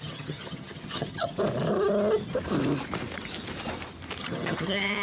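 Small puppy whining in two drawn-out calls, one about one and a half seconds in and another near the end.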